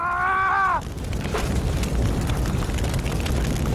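A man's drawn-out anguished shout for about the first second, then a burning truck's fire: a steady low rumble with scattered crackles.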